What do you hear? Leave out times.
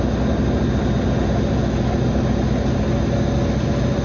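Nova Bus LFS city bus under way.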